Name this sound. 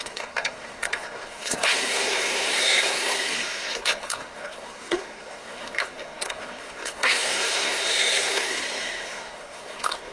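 lathe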